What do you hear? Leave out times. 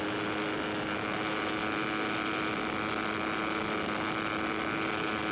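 Aircraft engine running steadily in flight.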